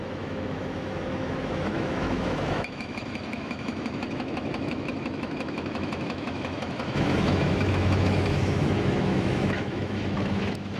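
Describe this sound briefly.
Liebherr 954 demolition excavator working on a concrete building with its long-reach arm. The machine runs steadily under a dense, rapid rattle of impacts and breaking concrete.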